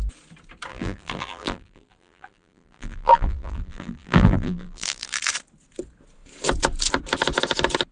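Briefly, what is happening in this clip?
Cooking sounds: utensils and dishes clinking and scraping in scattered bursts.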